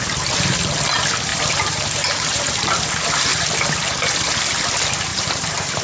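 Water trickling and running steadily, with a few light clinks of dishes and a pot being handled and rinsed.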